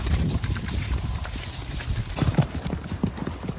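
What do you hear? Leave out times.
Hoofbeats of hunt horses galloping and jumping fences and hedges on grass, a run of irregular dull thuds.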